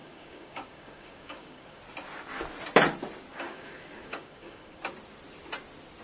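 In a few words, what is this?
wall clock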